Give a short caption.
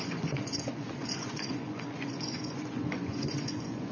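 Something small and metal jingling and rattling, shaken in quick bursts.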